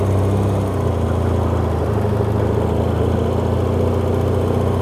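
BMW F800GS parallel-twin engine running steadily at low road speed, heard from the rider's seat.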